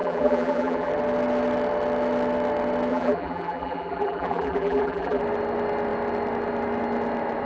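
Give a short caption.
City bus engine and drivetrain running under way, a steady whine of several held tones over road noise.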